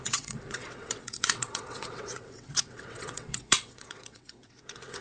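Irregular small clicks and snaps of 3D-printed plastic raft material being picked and broken off the bottom edge of a freshly printed part, the sharpest snap about three and a half seconds in.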